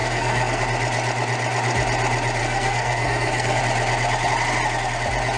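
Janome 7933D serger (overlocker) running steadily at an even speed, sewing a four-thread overlock stitch along the edge of a fabric scrap, with its threading and settings just as it came from the box.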